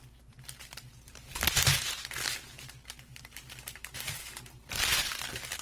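Small clear plastic bags of diamond painting drills crinkling as they are handled, with two louder bursts of crinkling, about two seconds in and about five seconds in.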